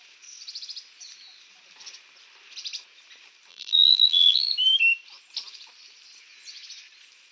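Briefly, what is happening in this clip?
A songbird singing.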